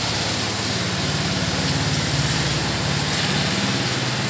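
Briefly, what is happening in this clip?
Heavy rain pouring onto a wet road and puddles, a steady hiss.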